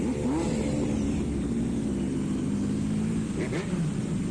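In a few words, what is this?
motorcycle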